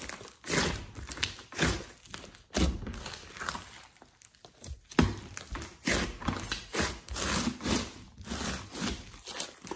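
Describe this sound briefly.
Hands squishing and kneading a large mass of slime mixed with clay and glitter.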